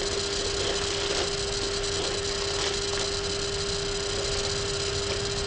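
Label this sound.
hum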